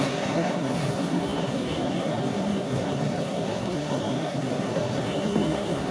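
Steady rushing roar of a gas burner firing under a large steamer pot.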